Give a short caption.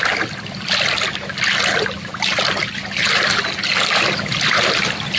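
Footsteps splashing through shallow floodwater covering a path, at a steady walking pace.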